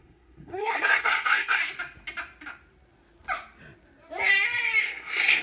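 A toddler laughing in two bouts: a first one starting about half a second in, and a longer one near the end.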